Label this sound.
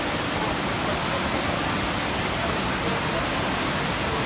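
water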